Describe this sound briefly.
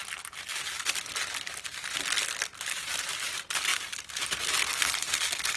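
Baking paper crinkling and rustling as a wooden rolling pin and hands roll and press over a slab of soft nut brittle between two sheets, with many small sharp crackles throughout.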